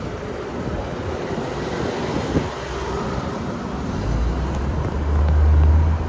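City street traffic noise, a steady hum of cars on the road. About two-thirds of the way in, a deep low rumble swells up and grows louder.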